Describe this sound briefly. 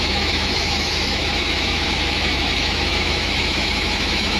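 Band sawmill running steadily, not cutting.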